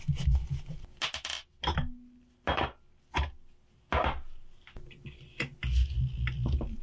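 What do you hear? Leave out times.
Metal parts of a Kawasaki Ninja 500R twin-carburetor bank clinking and knocking as it is handled and taken apart on a workbench.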